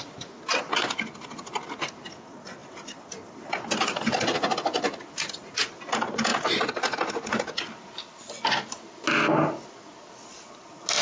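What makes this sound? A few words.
screwdriver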